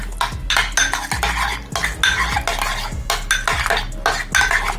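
Spoon stirring a thick mayonnaise-based sriracha sauce in a bowl: a quick, irregular run of clinks and scrapes against the side of the bowl.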